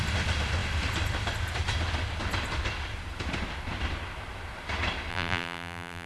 Train Passing By Medium Speed R to L Night Amb Fireworks Children
Multiple takes of a train passing by.
Field-Recording, Locomotive, Railway, Stereo, Train